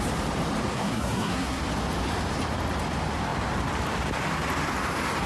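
City street traffic noise: a steady rumble of passing road vehicles, with one vehicle swelling louder as it passes about five seconds in.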